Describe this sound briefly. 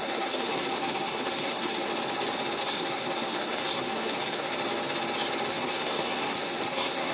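Cine film projector running: a steady mechanical clatter with a thin high whine and a few faint clicks.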